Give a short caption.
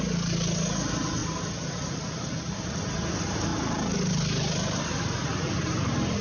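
Road traffic: several vehicles pass, each one swelling up and fading away, over a constant background of traffic noise.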